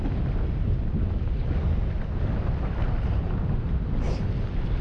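Strong wind buffeting the microphone, a steady low rumble.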